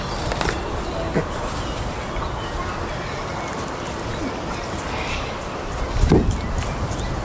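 A single sharp thump about six seconds in, over a low steady rumble, with a few faint clicks and knocks scattered through.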